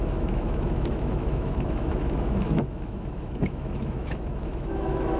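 Norfolk Southern locomotive horn sounding as the train approaches, a chord of several steady tones. It breaks off about halfway through, a couple of knocks fall in the gap, and it sounds again near the end, all over a steady low rumble.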